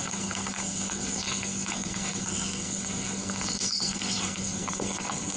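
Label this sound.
plastic case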